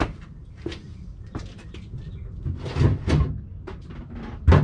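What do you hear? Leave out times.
Irregular knocks, clicks and clunks of hands working on the car and its parts.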